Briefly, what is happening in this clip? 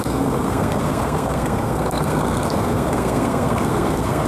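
Seawater washing and lapping against breakwater blocks, a steady wash of noise with a faint low hum beneath it and a few faint ticks.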